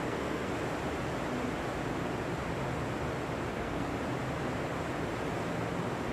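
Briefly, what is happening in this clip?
A steady, even rushing hiss with no breaks, as loud as the speech around it, with a faint thin high tone running through it.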